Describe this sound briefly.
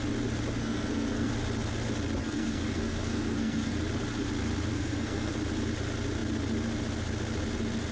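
Cessna 140A's piston engine and propeller running at a steady, unchanging speed: a loud, continuous drone.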